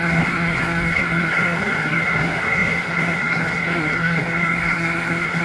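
Steady mechanical drone of the ocean liner's onboard machinery: a low hum with two high whining tones over a hiss.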